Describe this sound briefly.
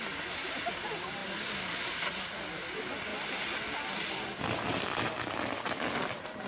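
Castillo fireworks burning: a steady hiss of spark fountains, with two long whistles that slowly fall in pitch.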